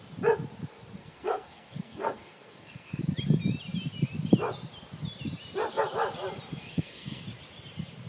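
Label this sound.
animal calls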